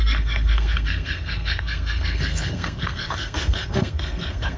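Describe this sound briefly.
Laughter, fast and repeated.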